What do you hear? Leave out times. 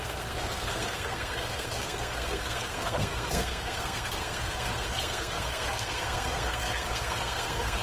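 Marinated chicken pieces sizzling in hot oil in a nonstick frying pan: a steady hiss with scattered small pops and a few louder clicks.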